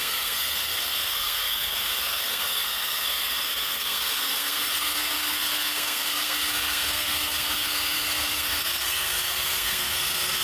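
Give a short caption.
Power drill driving a spiral paint-mixing paddle in a can of wood stain, its motor running steadily.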